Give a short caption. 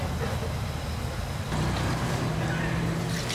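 Water poured from a large wok into a stainless steel pot of soaking kelp, trickling off in the first moment.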